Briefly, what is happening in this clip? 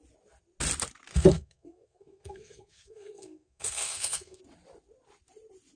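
Trigger spray bottle of water squirting onto a kitchen counter top in four short hissing bursts.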